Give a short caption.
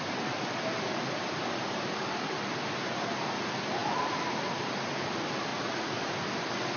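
Steady, loud rushing of a FlowRider wave machine's pumped sheet of water pouring up and over the ride surface.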